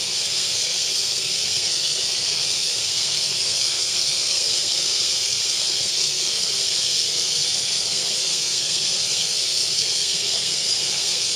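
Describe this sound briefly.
A loud, steady high-pitched hiss that does not change at all.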